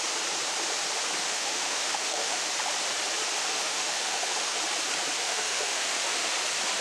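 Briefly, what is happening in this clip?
Steady rushing of a waterfall cascading over rock.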